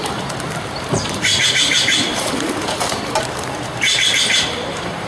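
Three short, rapid whistled trills, bird-like, each about half a second long and spaced about two seconds apart.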